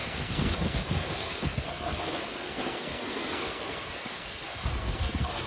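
Wind buffeting the microphone over a steady hiss of a snowboard sliding and scraping over packed snow. The low wind rumble picks up about four and a half seconds in.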